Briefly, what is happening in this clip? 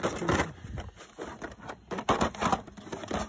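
Hard plastic tool cases knocking, clacking and scraping against each other as they are handled and shuffled in a toolbox drawer.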